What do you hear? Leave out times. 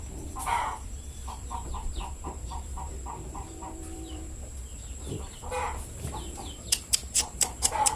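Farm animal calling.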